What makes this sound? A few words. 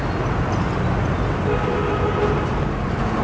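road traffic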